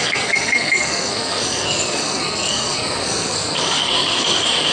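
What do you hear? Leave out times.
Rainforest ambience.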